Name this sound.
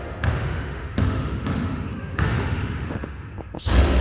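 basketball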